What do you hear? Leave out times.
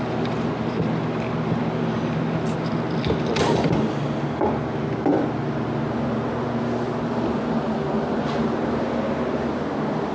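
Electric box fan running steadily with an even rush of air and a faint motor hum. Scattered short clicks and knocks sound over it.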